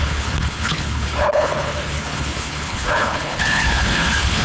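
A dog barking, two single barks about a second and a half apart, with two sharp clicks just before the first bark.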